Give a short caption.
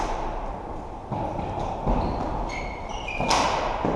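Floorball play on a sports-hall court.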